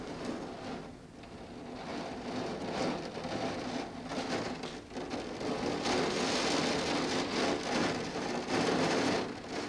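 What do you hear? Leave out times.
Heavy thunderstorm downpour beating on a window, swelling and easing in gusts.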